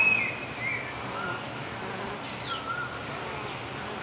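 Honeybee colony humming steadily as the mass of bees clusters in its nest cavity. Over it come short high chirping calls, the loudest just after the start and a few fainter ones later.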